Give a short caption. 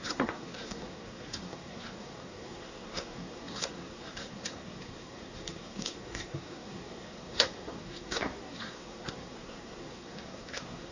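A kitchen knife slicing the skin off a raw yam held in the hand: a series of short, crisp cuts and scrapes at an irregular pace, over a faint steady hum.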